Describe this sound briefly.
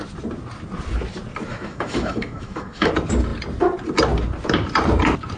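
Vice grips (locking pliers) working at a metal fitting on an LS V8's thermostat housing: a run of metallic clanks, clicks and scrapes.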